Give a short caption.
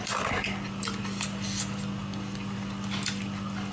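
Oyster shells and a metal knife clinking and scraping against a plate and each other, in scattered sharp clicks that bunch up in a few busy stretches, over a steady low hum.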